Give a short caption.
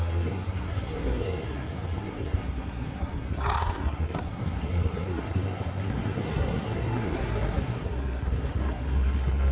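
A cat eating dry food from a bowl: faint, irregular crunching clicks over a steady low background rumble.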